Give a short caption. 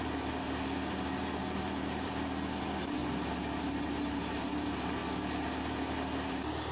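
A small motor-driven model thresher running steadily, a continuous mechanical hum as it threshes wheat straw. The hum changes abruptly in pitch a few times.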